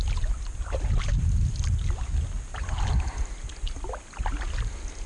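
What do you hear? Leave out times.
Kayak paddle strokes dipping and splashing in calm river water, with drips off the blade, over a low rumble of wind on the microphone.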